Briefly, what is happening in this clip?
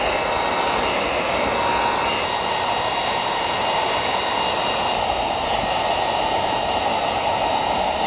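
A hand trigger spray bottle squirts several times in quick succession.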